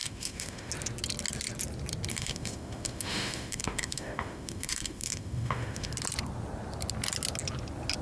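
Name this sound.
magazine loading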